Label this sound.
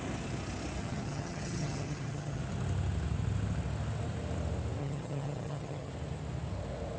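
car engine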